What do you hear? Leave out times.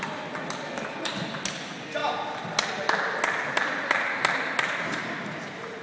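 Table tennis ball clicking off bats and table again and again during a rally, with short pauses between strokes.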